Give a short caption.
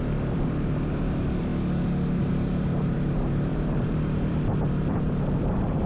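A vehicle engine running at a steady speed, a constant low hum under a rushing noise, with no change in pace.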